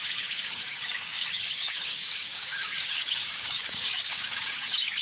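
A flock of zebra finches chattering: a steady, dense stream of short, high, nasal calls overlapping one another, which stops suddenly at the end.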